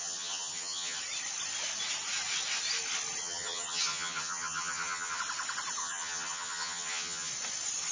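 Forest ambience: a steady high insect buzz, with bird calls, including a fast run of repeated notes lasting about three seconds midway.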